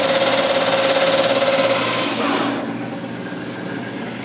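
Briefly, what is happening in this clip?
Manual metal lathe turning a snowmobile shock shaft down to size, a steady high whine over the running machine during the cut.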